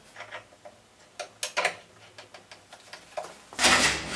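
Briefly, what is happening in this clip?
Quick repeated rasping strokes of a hand tool working wood.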